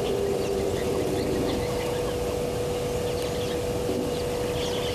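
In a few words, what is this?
bird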